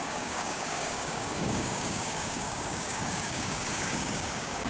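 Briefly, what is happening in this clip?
Wind rumbling and buffeting on the camera microphone over outdoor street noise.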